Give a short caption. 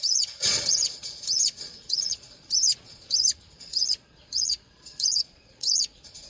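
Newly hatched budgerigar chicks peeping, the hunger begging calls of nestlings.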